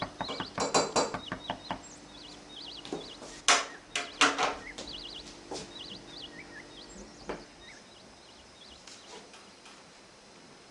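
A teaspoon stirring and clinking against a ceramic mug in a quick run of light clinks, followed by a couple of louder knocks about three and a half seconds in, then a few fainter handling clicks.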